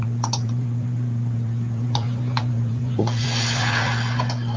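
A few scattered light clicks of a computer keyboard and mouse, over a steady low electrical hum, with a soft breath out about three seconds in.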